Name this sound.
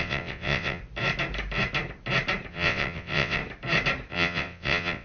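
bed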